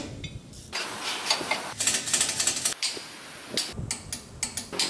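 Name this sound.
hand tools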